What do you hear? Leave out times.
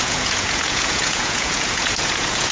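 Steady rain: a soft, even hiss dotted with many small raindrop patters.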